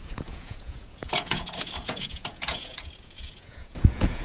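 Splashing and rattling in an aluminum jon boat as a small blue catfish is reeled up and swung aboard, with a single loud thump a little after three and a half seconds in.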